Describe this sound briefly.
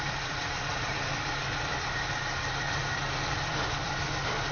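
Metal lathe running steadily, turning a cast-iron gear cluster in its chuck while the gear's bore is machined out. A low steady motor hum sits under an even whir of cutting and spinning.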